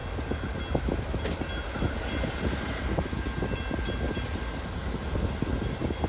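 Amtrak Superliner passenger cars rolling past, the wheels clacking and knocking over the rails, with a steady rumble and wind buffeting the microphone.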